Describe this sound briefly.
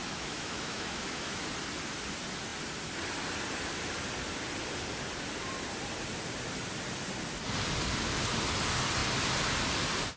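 Steady rush of a waterfall. Its level steps up and down abruptly a few times.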